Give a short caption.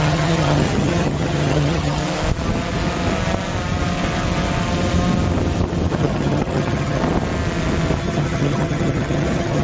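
DJI Phantom FC40 quadcopter's motors and propellers whining in flight, heard close on board, with several steady tones drifting in pitch as the speed changes. For long stretches a low rumble of wind on the microphone covers the motor tones.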